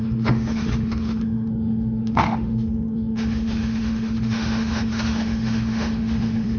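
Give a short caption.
Pressure cooker cooking hominy under pressure, hissing steadily with a low hum, with a few faint clicks.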